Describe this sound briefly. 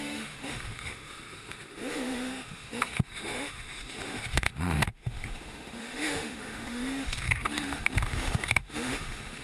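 KTM 300 two-stroke dirt bike engine revving up and down over a rough trail, with frequent knocks and clatter from the bike.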